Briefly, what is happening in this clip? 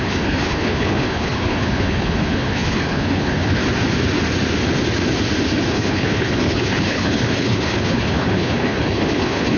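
Freight cars of a long Florida East Coast Railway train rolling past at close range: a steady, loud rumble and clatter of steel wheels on the rails, with a thin high ringing running through it.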